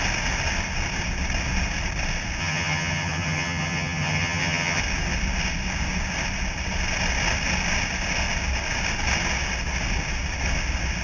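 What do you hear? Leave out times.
Wind rumbling over a GoPro mounted on the outside of a moving 1964 Chevy C-10 pickup, mixed with the truck's engine running steadily at cruising speed.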